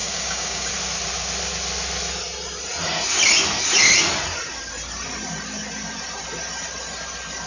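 Shop test engine fitted with a Rochester Quadrajet four-barrel carburetor running steadily, then blipped twice on the throttle about three and four seconds in. Each rev brings a loud high squeal, which the mechanic elsewhere puts down to the alternator. The engine then settles back to a lower idle.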